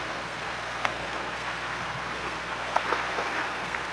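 Steady rush of a shallow river running over stones, with a few sharp splashes about three seconds in as an Atlantic salmon is tailed by hand in the water.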